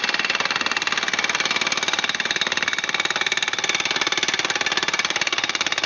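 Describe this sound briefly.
Ingersoll Rand 1-inch cordless impact wrench hammering steadily at a long-seized nut on a truck transmission's shaft, a rapid, unbroken rattle of impacts. The nut is one that normally takes a torch and a long breaker pipe to free.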